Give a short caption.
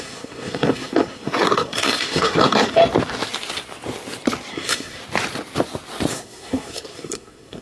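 Handling noise from assembling a leather-upholstered power-reclining theater seat: clicks, knocks and rustling as the backrest is fitted onto its side rails. A short lull follows.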